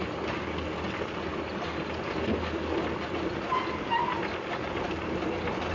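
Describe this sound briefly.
Philippine tricycle's motorcycle engine running steadily on the move.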